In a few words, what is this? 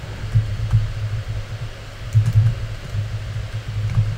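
computer keyboard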